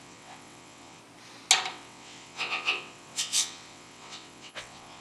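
Wrench clinking on the metal fittings of an old oil burner's pump assembly as a nut is worked: a few sharp metallic clicks, irregularly spaced, the loudest about one and a half seconds in.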